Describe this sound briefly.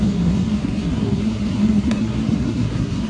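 An airliner's jet engines at idle, heard from inside the cabin during taxiing: a steady low rumble with an unchanging hum.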